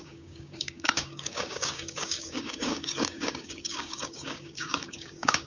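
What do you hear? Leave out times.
Close-up crunching and chewing of bites of fluffy, frosty ice, many crunches in quick irregular succession, sped up to double speed. A faint steady hum runs underneath.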